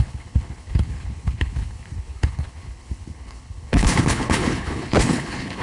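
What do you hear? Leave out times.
Aerial fireworks going off: scattered pops and thumps of shells.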